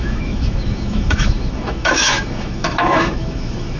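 Metal griddle spatula scraping against metal in three short strokes, the middle one the longest.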